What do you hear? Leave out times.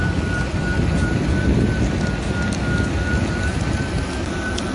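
Wind noise on the microphone and tyre rumble from a ride on an iNMOTION V8 electric unicycle, with a faint whine from its 800 W wheel-hub motor that rises and falls in pitch with speed.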